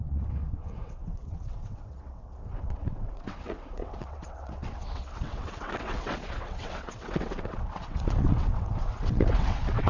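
Footsteps crunching through snow, a quick irregular run of crisp crunches that gets louder and denser near the end, over a steady low rumble of wind on the microphone.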